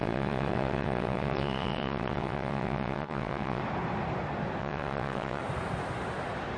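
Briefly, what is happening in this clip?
Jet engines of a taxiing Airbus A380-861 (Engine Alliance GP7200s) running at low power. It is a steady jet rush that eases slightly as the airliner rolls away.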